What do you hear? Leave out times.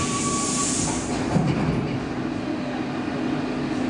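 Stockholm Metro C14 train standing at a platform: a steady low hum from the train's equipment.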